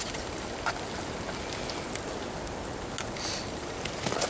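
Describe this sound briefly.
Sharp plastic clicks from a Bushnell Trophy Cam trail camera's case being handled and opened.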